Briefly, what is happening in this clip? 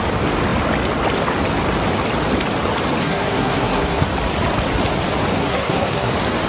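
Shallow mountain creek rushing over rocks and boulders: a steady, even rush of running water.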